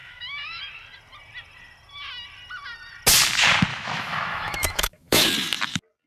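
Canine yips and wavering howls, then a loud rifle shot about three seconds in that rings on. A second loud shot comes near the end, and the sound cuts off sharply.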